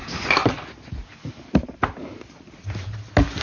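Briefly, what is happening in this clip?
Handling noise from a phone camera rubbed and moved against clothing: rustling and scraping with a few sharp knocks.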